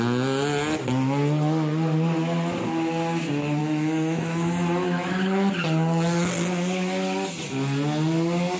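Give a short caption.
Bridgeported, turbocharged Mazda 13B rotary engine in a Toyota KE25 Corolla held at high revs through a burnout, its note pulsing up and down in a steady rhythm as the tyres spin.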